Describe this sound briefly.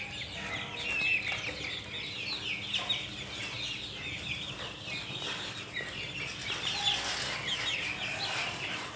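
A flock of young Australorp chickens calling continuously, with many short high-pitched peeps and cheeps overlapping.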